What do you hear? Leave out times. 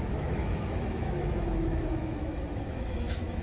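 Bus running along, heard from inside the saloon.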